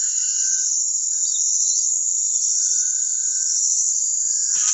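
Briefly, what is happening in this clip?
A steady, high-pitched chorus of insects.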